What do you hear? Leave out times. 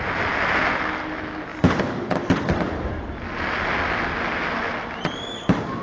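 Fireworks display.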